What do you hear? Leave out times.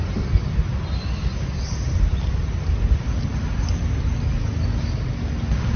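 Outdoor ambience: a steady low rumble with about five faint, brief, high rising chirps scattered through it.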